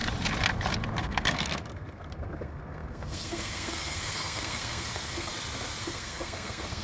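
A plastic zip-top bag crinkling for about two and a half seconds. About three seconds in, hamburger patties start sizzling in a hot carbon steel pan, a steady hiss.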